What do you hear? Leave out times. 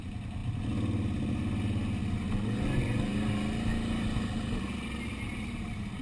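Quad bike (ATV) engine running on a dirt trail.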